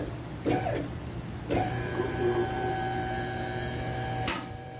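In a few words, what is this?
car lift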